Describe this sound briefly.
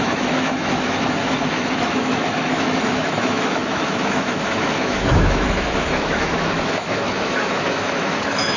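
Areca nut peeling machine running with a steady mechanical noise as nuts pass through its peeling rollers and drop out beneath.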